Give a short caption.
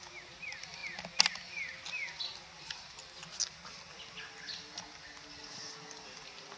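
Litter of puppies suckling at their mother's teats: faint, scattered smacking and clicking.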